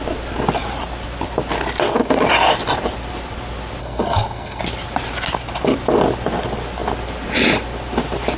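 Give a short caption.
Hockey trading cards being handled and slid off a stack one at a time, giving scattered soft clicks and rustles.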